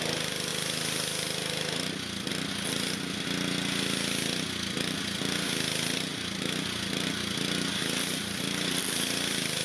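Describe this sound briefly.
Honda-engined gas pressure washer running steadily, its small engine humming under the hiss of the high-pressure water jet striking a window air conditioner unit.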